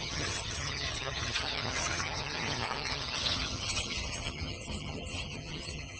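Small ground-level fountain jets splashing, a steady rush of falling water.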